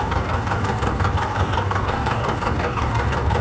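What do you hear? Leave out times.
John Deere 720 tractor's two-cylinder engine running steadily at low speed with an even beat.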